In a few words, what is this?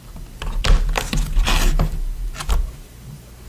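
handling noise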